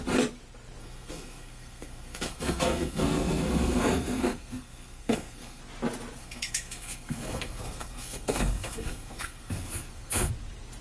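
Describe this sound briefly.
Carpenter's knife scoring the back of a hardboard marker-board panel in long scraping strokes, with a few sharp clicks and knocks between them.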